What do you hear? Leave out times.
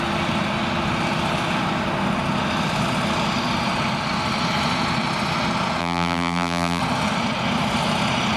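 Claas Jaguar 970 forage harvester's V8 engine and chopper running while chopping sorghum, a steady heavy drone with a hiss that swells now and then, together with the tractor pulling the trailer alongside.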